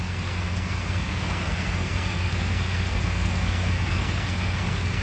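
Steady wind blowing over an open, choppy river, rumbling deeply on the microphone, with the hiss of rough water.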